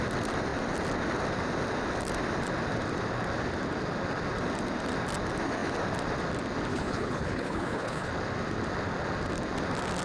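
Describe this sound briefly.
Steady rush of wind and motor-and-propeller noise from an R/C flying wing in flight, picked up by the onboard 808 #16 keychain camera's microphone. It swells slightly a few times as the plane banks and speeds up.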